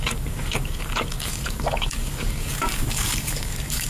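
Close-miked chewing of deep-fried, shell-on shrimp: soft crunches and small wet clicks, scattered irregularly.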